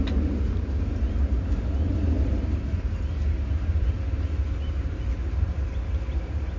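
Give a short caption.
An aircraft passing overhead.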